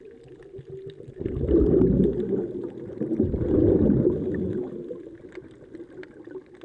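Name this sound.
scuba regulator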